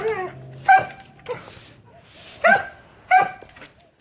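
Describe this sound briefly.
A dog barking over and over in high-pitched barks.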